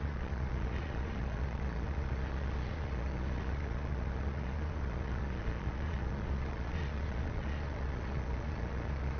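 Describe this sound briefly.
Ford 555E backhoe loader's diesel engine running steadily while the machine is driven and turned.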